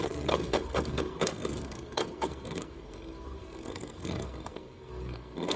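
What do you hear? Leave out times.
Two Beyblade Burst spinning tops whirring and grinding against each other and the plastic stadium floor.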